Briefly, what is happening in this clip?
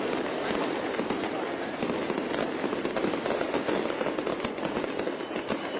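Crowd chatter at an outdoor procession, with firecrackers going off in irregular sharp cracks throughout.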